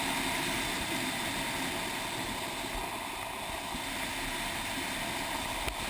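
Motorcycle riding at a steady road speed: engine running under steady wind noise on the microphone, with two short clicks about six seconds in.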